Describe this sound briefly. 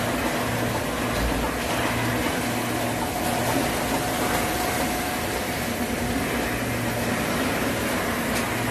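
Automatic pancake counting and pouch-packing machinery running: a steady mechanical hum.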